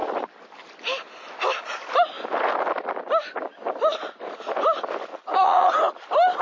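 A woman's wordless exclamations and gasps, a string of short rising-and-falling 'ooh' sounds with breaths between, as she reacts to the cold sea water during a winter swim.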